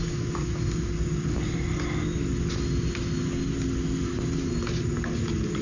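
A steady low mechanical hum and rumble, with faint scattered clicks of metal tongs working food on a charcoal grill grate.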